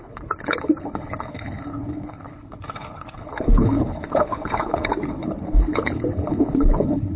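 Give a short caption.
An Entlebucher Sennenhund swimming, heard through a half-submerged waterproof camera housing: muffled splashing, gurgling and bubbling from its paddling legs, with irregular dull thumps and knocks.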